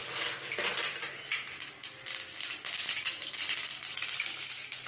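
Mustard seeds spluttering in hot cooking oil: a dense, irregular crackle of small pops over a sizzle. The oil is hot enough for tempering.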